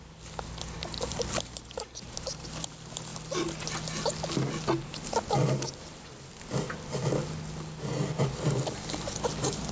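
Rabbit nest of straw and pulled fur rustling and crackling as a hand parts it to uncover the kits: irregular quick crackles over a low steady hum.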